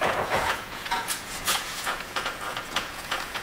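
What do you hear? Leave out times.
Gloved hands handling and unpacking an evidence package: rustling with scattered sharp clicks and knocks.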